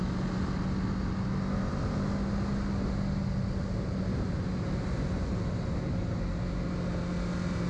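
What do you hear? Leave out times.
Kawasaki Z650's parallel-twin engine running at a fairly steady cruising speed, heard from the rider's position, over a continuous rush of wind and road noise.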